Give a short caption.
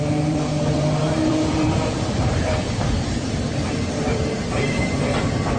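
Museum tram running along the track: a steady rumble of wheels on rail, with a few scattered clicks and clacks.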